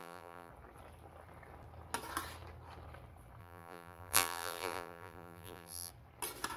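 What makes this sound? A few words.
spatula in wok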